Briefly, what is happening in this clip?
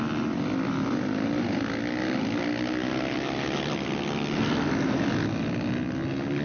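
Several racing supermoto motorcycle engines, overlapping as the bikes pass, their pitch rising and falling over and over as the riders rev hard and shift through the gears.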